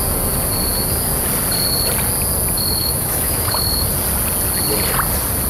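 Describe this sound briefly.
Steady background ambience: a low rumble under a high hiss, with a faint high chirp repeating at an even pace and a few light clicks.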